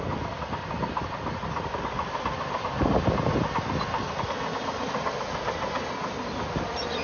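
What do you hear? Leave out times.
Heavy earthmoving machinery running.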